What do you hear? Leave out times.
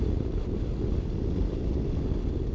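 BMW F650 GS Twin motorcycle's parallel-twin engine running on the move under a heavy low rumble, its note rising again and again as it pulls up through the revs.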